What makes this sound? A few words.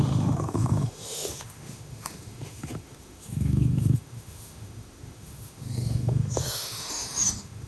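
cat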